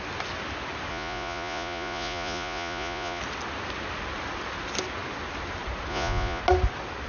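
Bark being stripped from a log with a drawknife: a faint steady outdoor hush with light rustling, a small tick about four and a half seconds in, then one sharp knock with a brief ring near the end.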